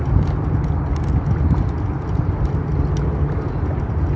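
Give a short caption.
Small outboard motor running steadily as an inflatable boat travels, with wind buffeting the microphone.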